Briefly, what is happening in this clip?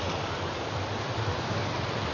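Black Sea surf washing steadily onto the sand beach.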